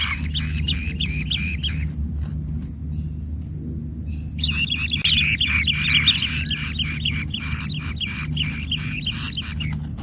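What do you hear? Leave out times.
Asian bee-eater nestlings chirping: rapid high-pitched chirps in several bursts.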